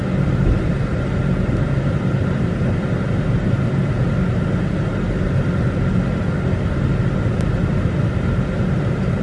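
Steady low rumble of a diesel pickup truck heard from inside the cab, engine and road noise.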